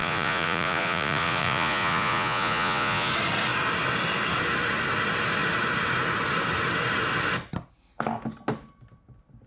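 Bernzomatic MAPP gas hand torch burning with a steady hiss while heating a seized bolt; the flame cuts off about seven and a half seconds in, followed by a few light knocks as the torch is handled.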